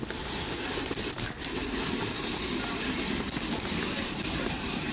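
Handling noise as the camera is moved about: a steady low rustle with a few small clicks.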